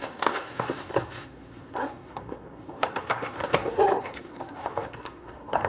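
Plastic shrink-wrap crinkling as it is torn off a cardboard trading-card box, dense for the first second or so. Then the box flap and a white card-stock insert are handled, with scattered light taps and paper rustles.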